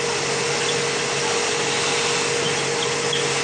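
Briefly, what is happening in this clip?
Portable ventilation blower running steadily, a constant airy rush with a hum, blowing through a flexible duct into the septic tank.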